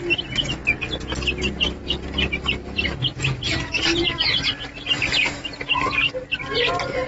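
Birds chirping, with chickens clucking among them: many short, high chirps scattered throughout, fairly faint.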